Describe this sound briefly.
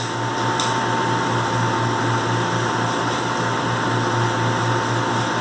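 A steady machine hum with a constant high whine, like a running fan or motor, and a few light, brief clicks and scrapes of a knife working a salmon fillet on a cutting board.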